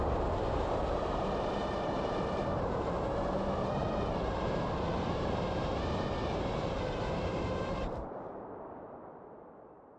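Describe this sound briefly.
FPV quadcopter's motors and propellers whining over a rush of wind noise, the whine bending up and down in pitch as the throttle changes.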